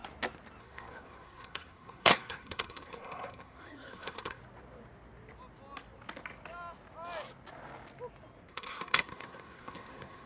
Rose Walk, The Level, Brighton, Vereinigtes Königreich - Brighton - The Level - Skater Park
In Brighton at the Level - a public skater park - the sounds of skating
soundmap international:
social ambiences, topographic field recordings